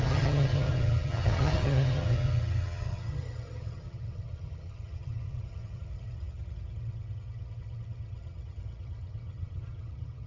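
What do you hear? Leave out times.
Suzuki Jimny JB23W's K6A 660 cc turbocharged three-cylinder engine revving in Park.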